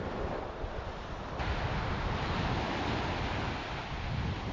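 Small sea waves breaking and washing up on a sandy beach, with wind rumbling on the microphone. The surf hiss grows brighter about one and a half seconds in.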